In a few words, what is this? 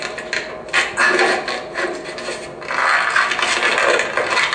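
balloon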